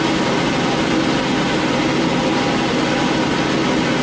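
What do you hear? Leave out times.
A few sparse hammer taps on a steel anvil while straightening a hand-forged knife blade.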